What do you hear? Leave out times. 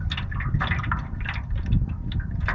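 Small waves lapping and splashing against a canoe's hull in many short, irregular slaps, over a steady low rumble of wind on the microphone.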